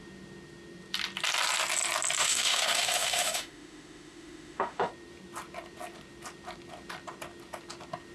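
Small dry pieces poured into a bowl in a rattling rush of about two and a half seconds. Two sharp taps follow, then a run of light clicks as the last bits are shaken or picked out.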